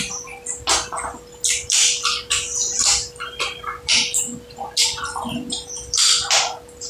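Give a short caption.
Close-up wet chewing and lip-smacking of a mouthful of rice and curry being eaten.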